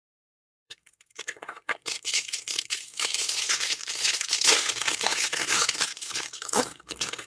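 Plastic wrapper of a baseball card hanger pack crinkling and tearing as it is ripped open by hand, a dense crackle that starts about half a second in.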